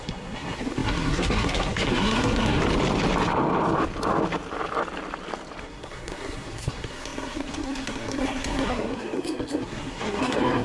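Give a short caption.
Mountain bike ridden over a rough, rocky trail: tyres crunching on stones and gravel.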